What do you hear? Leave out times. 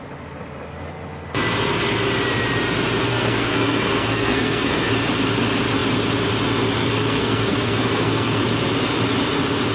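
Diesel engines of heavy mining machines running steadily.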